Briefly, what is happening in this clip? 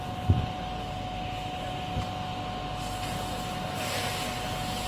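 Fire engine running its pump: a steady mechanical drone with a constant high whine.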